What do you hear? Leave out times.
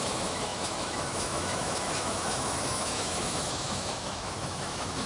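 Pressure washer jet hissing as it sprays water onto a motorcycle, the spray spattering off the bodywork and wheel.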